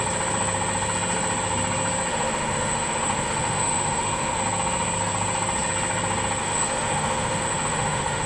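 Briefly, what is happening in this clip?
Boutelje Honey Auger's motor running steadily as it grinds crystallised honey: a constant mechanical hum with a steady high whine over it.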